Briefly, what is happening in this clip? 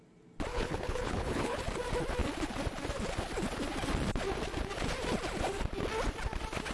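A 50 W JPT fiber laser marker ablating a fired clay shard over repeated fast passes.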